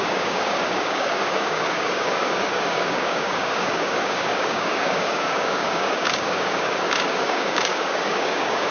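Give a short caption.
Steady rushing of river water, with about seven brief sharp clicks scattered through.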